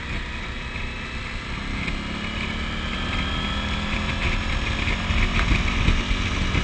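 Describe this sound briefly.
Suzuki V-Strom V-twin motorcycle at road speed, heard from the bike itself: a steady rush of wind over the engine's drone.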